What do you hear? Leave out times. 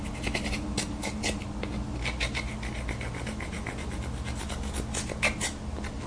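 A plastic tool scraping pressed eyeshadow powder out of the pans of a palette: dry, scratchy rasping in runs of quick strokes with brief pauses between them.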